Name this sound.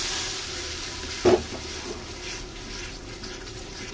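sizzling pan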